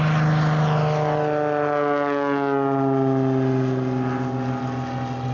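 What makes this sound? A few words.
propeller airplane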